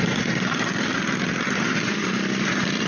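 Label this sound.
mini bike engine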